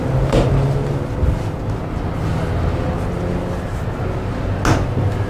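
Steady low machine hum with a few fixed low tones, broken by two sharp knocks: one about half a second in and one near the end.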